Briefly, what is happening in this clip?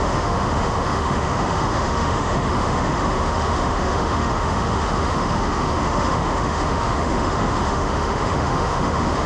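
Cessna 172 in flight: the steady, unbroken drone of its piston engine and propeller with the rush of air, holding level throughout.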